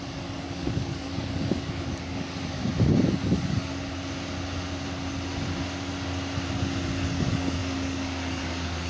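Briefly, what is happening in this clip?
Diesel engine of a Hino FM8J lorry running steadily as the truck drives by.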